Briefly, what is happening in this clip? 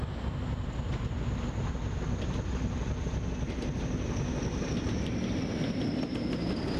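A green BR mainline diesel locomotive approaching and passing under power.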